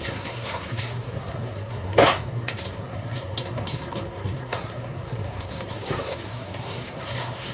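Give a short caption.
Kitchen tap running in a steady stream into a stainless-steel sink while hands wash things under it. A few sharp knocks sound now and then.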